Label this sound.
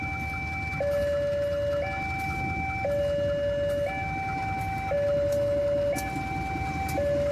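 level crossing alarm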